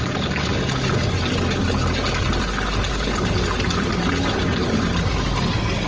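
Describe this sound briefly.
Steady rush of running water, with a low hum underneath.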